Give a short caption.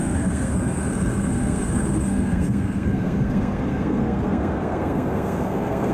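Steady interior running noise of a JR 211 series electric multiple unit: the rumble of wheels on rail mixed with the sound of its traction motors.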